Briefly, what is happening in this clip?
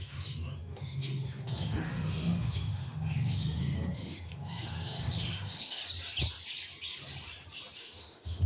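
House sparrows chirping busily and continuously.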